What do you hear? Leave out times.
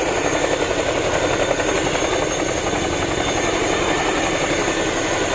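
Boeing CH-47 Chinook's twin turboshaft engines and tandem rotors running on the ground, a loud, steady, rapidly pulsing helicopter noise.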